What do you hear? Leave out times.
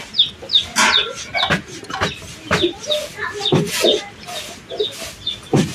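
Chickens clucking, with many short high chirps, over the sounds of two people eating with their hands: a handful of sharp smacks and clicks.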